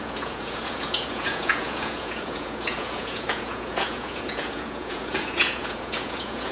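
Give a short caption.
Eating at the table: metal chopsticks and a spoon clicking against a bowl at irregular moments, with small wet chewing and mouth sounds in between.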